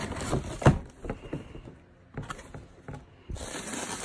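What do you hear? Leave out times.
A cardboard box being opened by hand: sharp knocks and scrapes of the flap and tab.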